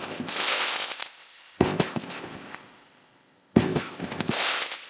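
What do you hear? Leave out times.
F4-category professional display fireworks.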